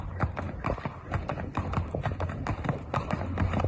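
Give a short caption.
Horse's hooves clip-clopping on an asphalt road in a quick, even rhythm.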